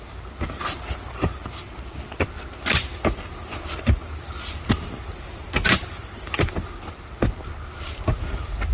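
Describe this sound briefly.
Shovel and hoe chopping and scraping into root-filled soil while a trench is dug, giving irregular sharp strikes.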